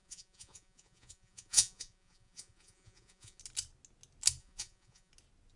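Metal pieces of a Huzzle Cast Padlock puzzle clicking and clinking as they are turned and slid by hand: scattered light clicks, with two louder clicks, one just under two seconds in and another about four and a half seconds in.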